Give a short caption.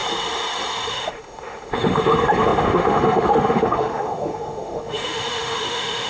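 Scuba diver breathing through a regulator underwater: hissing inhalations alternating with louder bubbling exhalations, two full breaths.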